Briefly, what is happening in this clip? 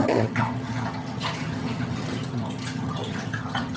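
A 10-week-old bullmastiff puppy chewing and crunching the bones of a frozen chicken wing: wet mouth noises broken by sharp cracks.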